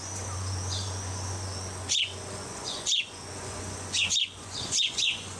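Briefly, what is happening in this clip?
House sparrow fledglings begging insistently.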